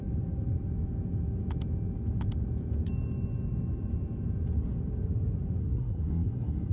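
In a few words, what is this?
jet engine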